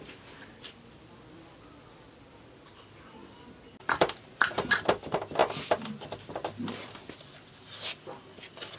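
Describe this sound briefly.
Hands shaping cookie dough.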